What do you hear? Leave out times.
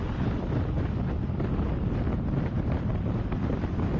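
Wind rushing over the microphone of a moving vehicle, over a steady low road and engine rumble.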